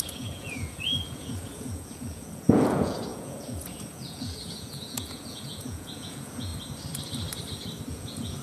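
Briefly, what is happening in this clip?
A steel spoon mashing boiled potato and aubergine against a banana leaf on hard ground: soft, rapidly repeated dull taps.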